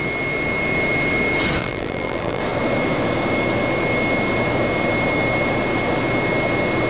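Washington Metro 7000-series railcar's doors sliding shut with a single bang about one and a half seconds in. The car's equipment hums steadily with a constant high whine.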